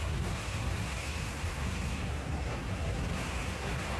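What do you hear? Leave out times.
Heavy storm rain and strong wind: a steady loud rush.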